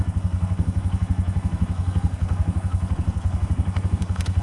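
An engine idling close by: a steady low throb, pulsing rapidly and evenly, that cuts off suddenly near the end.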